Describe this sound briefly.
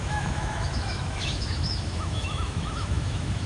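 Outdoor rural ambience: many small birds chirping over a low steady rumble.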